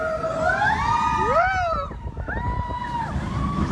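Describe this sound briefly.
Roller coaster riders screaming and whooping in long cries that glide up and down in pitch. Under them runs the low rumble of the coaster train on its track.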